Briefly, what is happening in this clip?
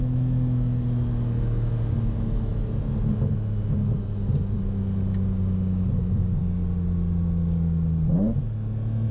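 BMW Z4 M's S54 straight-six, fitted with a carbon airbox and axle-back exhaust, heard from inside the cabin while driving: mostly a steady part-throttle engine note at moderate revs, with two brief upward flicks in pitch along the way.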